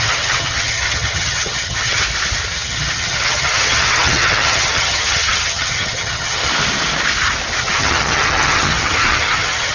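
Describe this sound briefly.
Wind buffeting a handheld camera's microphone and skis hissing over packed snow during a downhill run: a steady rush that swells and eases a little.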